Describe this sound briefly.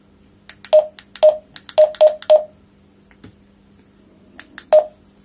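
TYT handheld two-way radio's buttons being pressed, each press a short click with a brief beep: about seven presses.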